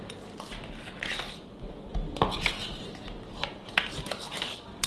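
A metal spoon scraping and clinking in a plastic bowl of baking soda and tapping against a plastic ice cube tray as it is filled: scattered light clicks and scrapes at an uneven pace.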